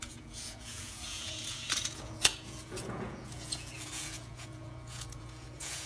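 Styrofoam blocks scraping and knocking against each other as they are pressed into a box around a GEX aquarium air pump, with one sharp click about two seconds in. The pump's steady hum runs underneath.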